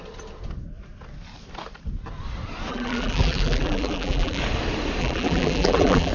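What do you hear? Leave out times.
Wind buffeting the microphone and the rumble of an electric mountain bike riding a rough trail.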